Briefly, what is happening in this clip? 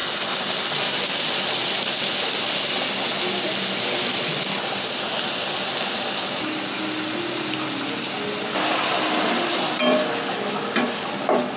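Sliced onions sizzling in hot oil in a pan while being stirred, with a steady high hiss.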